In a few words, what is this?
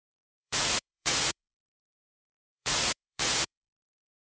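static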